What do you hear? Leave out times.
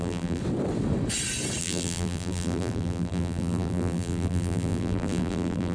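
Loaded coal hopper cars rolling past close by: a steady rumble of steel wheels on the rail, with scattered clicks from the wheels and rail joints. A high squeal from the wheels comes and goes at moments.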